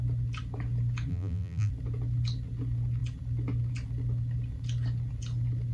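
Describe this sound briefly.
Hard sour candies being chewed in the mouth.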